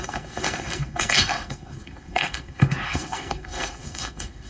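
An eyeshadow palette being handled and opened: a series of light clicks and rustles, the sharpest about one and a half seconds in.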